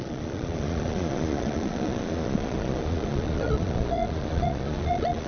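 Ocean surf and wind on the microphone, steady throughout. In the last couple of seconds a metal detector gives a string of short, same-pitched beeps, about five of them.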